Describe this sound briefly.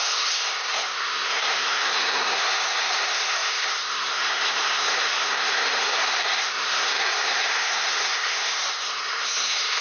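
A turning tool scraping and cutting inside a spinning wooden cylinder on a wood lathe as it is hollowed out: a steady hissing, scraping cut that breaks off briefly several times as the tool comes away from the wood.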